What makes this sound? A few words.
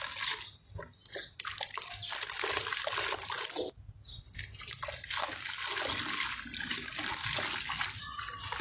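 sand pouring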